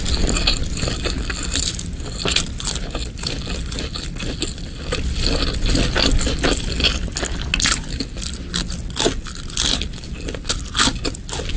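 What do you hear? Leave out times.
Close-miked eating: chewing and biting with many short, irregular crunchy and wet mouth clicks, from a person eating rice with spicy shredded chicken and beef-fat satay.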